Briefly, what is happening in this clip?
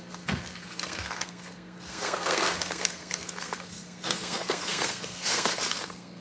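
Thin plastic bags crinkling and rustling in irregular bursts as they are untied, opened and shaken out, over a steady low hum.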